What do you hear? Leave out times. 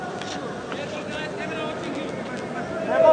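Men's voices shouting in a football stadium in short repeated calls, over a steady stadium hum.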